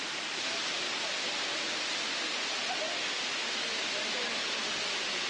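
Kanto Lampo Waterfall pouring down stepped rock into its pool, a loud, steady rush of falling water. Faint voices of people bathing sound underneath.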